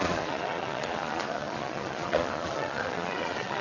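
Indistinct voices and hubbub of a busy fish market, with a few sharp knocks from a long knife cutting a tuna loin on a wooden chopping block.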